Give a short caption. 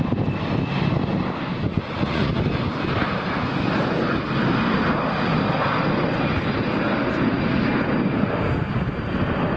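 Boeing 737's twin jet engines at takeoff thrust as the airliner accelerates down the runway.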